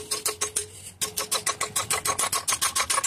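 Rapid metallic clicking, about eight clicks a second, with a faint ring. It comes from a wrench levering on a quenched and quick-tempered 1095 steel test piece clamped in a vise.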